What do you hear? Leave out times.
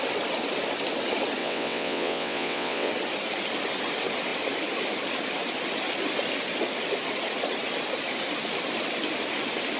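Shallow mountain river rushing over rocks, a steady wash of water noise.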